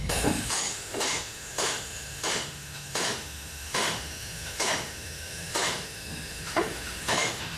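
Metal striking metal: a run of about eleven sharp clanks, each with a short ring, roughly one every two-thirds of a second.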